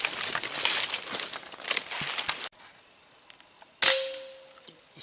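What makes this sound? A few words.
air rifle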